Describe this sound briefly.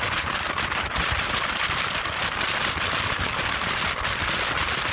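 Motorcycle cruising at motorway speed: a steady rush of wind buffeting the microphone, with an irregular crackle through it and road noise underneath.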